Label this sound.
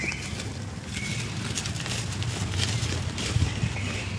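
leaves rustling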